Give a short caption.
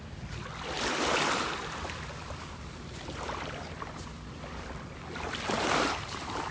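Small waves lapping at the water's edge, with wind on the microphone.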